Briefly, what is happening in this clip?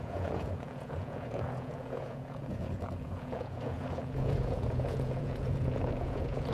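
2020 Toyota 4Runner TRD Pro's 4.0-litre V6 running with a low, steady hum as the SUV creeps along a steep gravel track.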